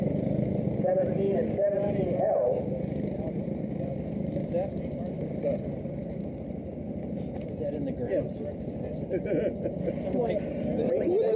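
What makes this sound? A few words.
kart engine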